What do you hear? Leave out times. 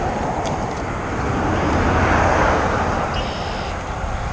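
Road traffic on a nearby highway.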